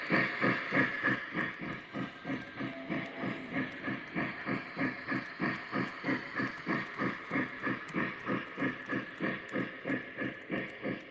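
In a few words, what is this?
model train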